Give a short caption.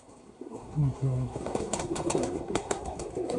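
Domestic pigeons cooing in a loft: a few short, low coos.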